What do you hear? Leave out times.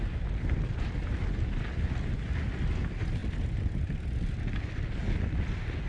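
Wind rushing over the microphone of a bike-mounted camera as a Trek Roscoe 8 hardtail mountain bike rolls over a dirt and gravel track, a steady low rumble with scattered clicks and rattles.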